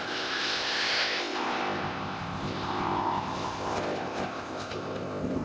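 Camouflaged Land Rover Defender OCTA prototype driven hard through snow: engine running under load with a dense, steady rush of tyres churning and throwing snow.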